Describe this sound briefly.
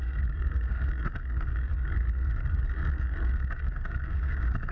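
Bicycle riding on wet pavement, heard from a camera mounted low by the chain: steady wind rumble on the microphone with tyre hiss and a few drivetrain clicks.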